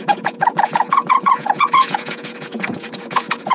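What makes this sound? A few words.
human voice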